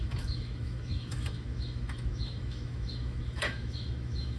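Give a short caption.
A steady low hum with faint, regularly repeated high chirps and a single sharp click part way through.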